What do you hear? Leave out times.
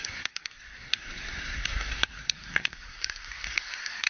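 Road bike riding through a heavy downpour on a wet road: a hiss of water spray from the tyres, gusts of wind rumbling on the microphone, and frequent sharp ticks of raindrops striking the camera.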